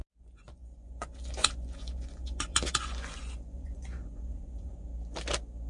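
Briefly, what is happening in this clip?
A metal spoon stirring thick fish-cake paste in a stainless steel bowl, scraping and clicking irregularly against the bowl, over a steady low hum.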